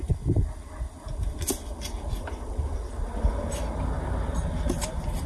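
Playing cards being shifted and rearranged in the hands, a few light clicks and rustles, over a low steady rumble of wind noise on the microphone.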